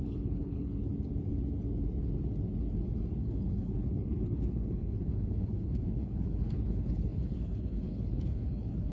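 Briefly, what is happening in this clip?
Cabin noise of an Airbus A320-family jet rolling out on the runway just after touchdown: a loud, steady rumble of engines and wheels with a faint humming tone, slowly easing as the aircraft slows.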